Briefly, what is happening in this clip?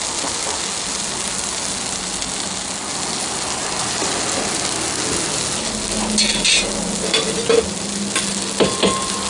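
Ham-and-egg patties and buttered bread sizzling steadily on a flat-top steel griddle.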